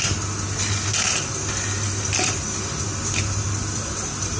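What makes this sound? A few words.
peanuts in pan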